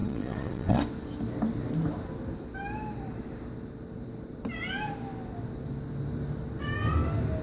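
Domestic cat meowing three times, short bending calls about two seconds apart. A couple of sharp clicks come in the first second.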